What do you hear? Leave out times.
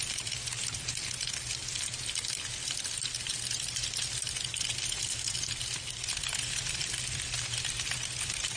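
Falling snow pattering: a dense, irregular run of fine ticks and crackles, with a faint steady low hum underneath.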